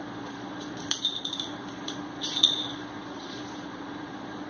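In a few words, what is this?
bottle cap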